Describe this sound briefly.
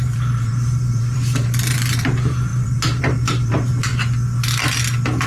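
Ratcheting torque wrench working 7/16 nuts down on a small two-stroke engine's side cover, to only about 5 foot-pounds: irregular ratchet clicks and short rattling back-strokes. A steady low hum runs underneath.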